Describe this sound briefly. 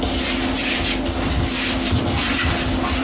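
Flour for mochi being mixed by hand in a stainless steel bowl.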